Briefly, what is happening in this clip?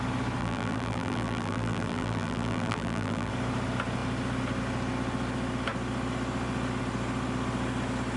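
Semi truck's diesel engine running steadily while the side-loader trailer's hydraulic arms lift a shipping container.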